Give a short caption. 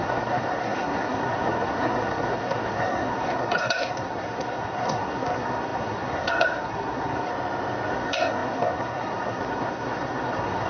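Drill press running steadily with a whine at several fixed pitches while the bit cuts a hole in a metal disc.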